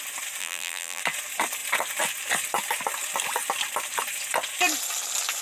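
A metal spoon stirring ground spices and water into a paste in a steel bowl, clinking against the bowl in a quick irregular run over a low steady hiss.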